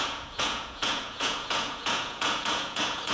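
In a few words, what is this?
footsteps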